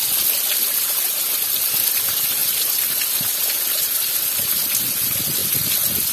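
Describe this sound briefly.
Heavy rain falling steadily, a dense even hiss of water.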